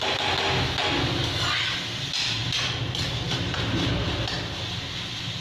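Steel spatula scraping and knocking against a steel kadhai as grated carrots cooked with sugar for gajar ka halwa are stirred, in irregular strokes that are busiest in the first half, over a low steady hum.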